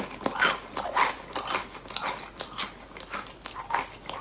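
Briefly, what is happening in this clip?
Close chewing of Takis rolled corn tortilla chips.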